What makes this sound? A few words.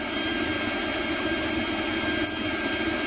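CNC router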